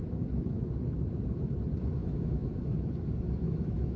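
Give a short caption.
Airliner cabin noise in flight: a steady, loud rumble of the engines and rushing air inside the cabin.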